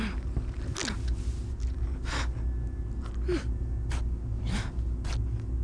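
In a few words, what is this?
thuds and gasps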